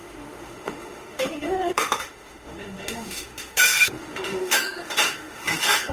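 Metal playpen frame tubes clinking and clattering against one another as they are picked up and laid down, in several separate bursts, some ringing briefly.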